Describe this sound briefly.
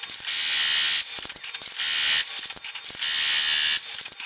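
Multi-needle commercial embroidery machine stitching, a dense fast mechanical chatter.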